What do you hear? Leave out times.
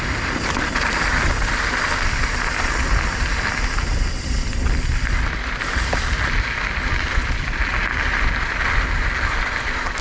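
Mountain bike rolling along a loose, gravelly dirt trail, with the tyres hissing and crunching and wind buffeting the camera microphone as a low rumble.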